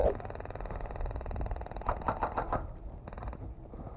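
Airsoft electric rifle firing full-auto: one long burst of about two and a half seconds, then a short burst a moment later.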